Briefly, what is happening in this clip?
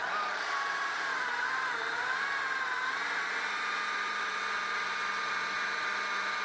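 Stihl MSA 220 battery chainsaw cutting through a log: a steady high electric-motor whine, its pitch dipping and wavering as the chain bites into the wood.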